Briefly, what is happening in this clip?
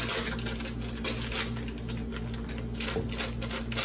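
Foil cream cheese wrapper crinkling while a silicone spatula scrapes and taps the cream cheese into a stainless steel mixing bowl: a steady run of small clicks and rustles.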